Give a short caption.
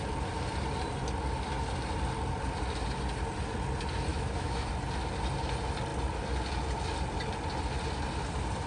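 Mobile bitumen drum mixer running: a continuous, loud mechanical din from the rotating drum and its engine-driven machinery, with a steady high hum throughout.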